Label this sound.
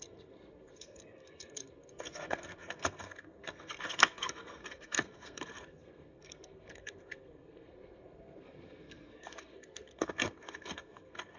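plastic packaging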